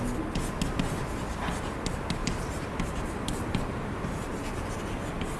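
Chalk writing on a blackboard: a run of sharp chalk taps and short scratchy strokes as words are written out.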